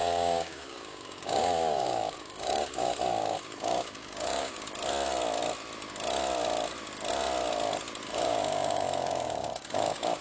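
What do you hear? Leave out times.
Two-stroke petrol chainsaw running and being revved, its pitch swinging up and down several times.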